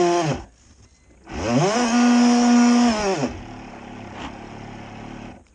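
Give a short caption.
Electric drive motor of a small twin-hull model boat whining in bursts as the throttle is opened and eased off: three main runs, each rising in pitch, holding and falling away, with quieter gaps between them.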